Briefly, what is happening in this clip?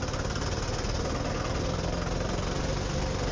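Go-kart engine running hard at speed on track, heard from a helmet-mounted camera: a loud, steady, rattling drone.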